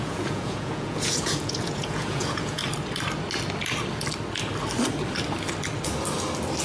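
Close-up biting and chewing on pork rib cartilage: a run of sharp, irregular crunches starting about a second in.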